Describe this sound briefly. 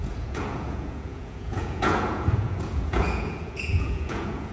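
A squash rally on a glass court.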